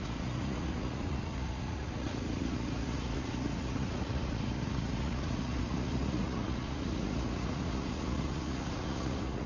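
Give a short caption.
Motorcycle engine running steadily under way, with wind and tyre noise from riding, heard from the rider's position.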